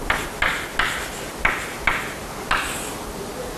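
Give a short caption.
Chalk tapping and scratching on a chalkboard as matrix entries are written out: faint, irregular sharp taps in small clusters, with light scratchy strokes between them.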